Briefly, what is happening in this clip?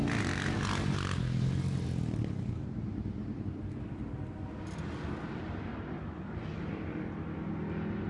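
Freight train's cars rolling past with a steady low rumble.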